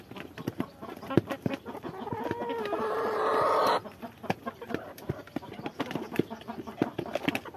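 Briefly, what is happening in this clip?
A flock of chickens pecking feed from a tray, making a stream of quick sharp taps, with clucking.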